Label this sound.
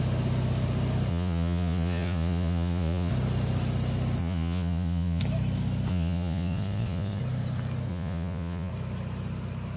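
car engine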